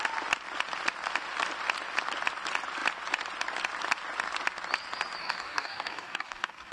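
Large audience applauding in a hall, a dense clatter of many hands, with a high whistle cutting through twice past the middle; the applause fades away near the end.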